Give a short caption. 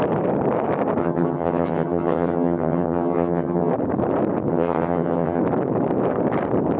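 Steady, even rushing of wind noise with no distinct events.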